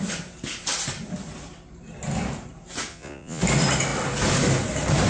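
Light knocks, then about two-thirds of the way in a heavy rolling rumble starts: a tool box being rolled on its casters across the concrete garage floor.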